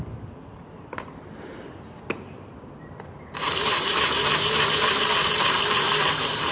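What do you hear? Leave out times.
DeWalt cordless drill/driver spinning as it runs a bolt down into a motorcycle cylinder head.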